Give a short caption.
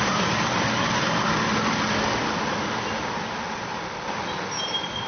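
Steady rushing background noise, like distant traffic.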